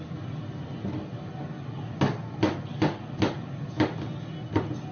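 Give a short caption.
Santoku knife slicing garlic cloves on a plastic cutting board, each cut ending in a sharp knock on the board.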